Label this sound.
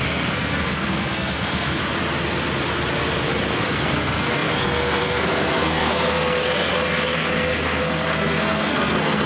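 road traffic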